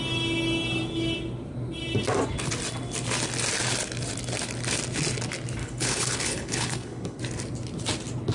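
Thin plastic packaging bag crinkling and rustling as it is handled and unwrapped, after one sharp click about two seconds in.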